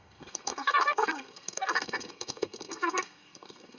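Screws squeaking as they are turned out of a BMW 180 A alternator's housing with a hand tool: three short, wavering squeals about a second apart, among light clicks and knocks of the tool and metal parts.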